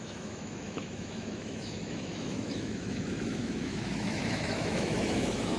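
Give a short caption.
A small open-top 4x4 passes close on a dirt road.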